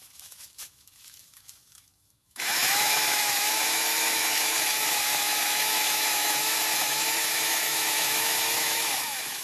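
Portland 14-inch electric chainsaw with a 9-amp motor switching on about two seconds in and running at a steady high whine for about seven seconds while cutting through a thin tree trunk. It then winds down quickly.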